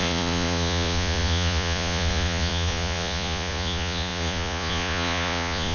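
Steady roadside traffic noise, a low rumble of passing vehicles.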